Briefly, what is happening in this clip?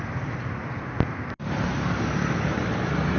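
Road traffic, cars and motorbikes passing, heard as a steady hum with engine noise.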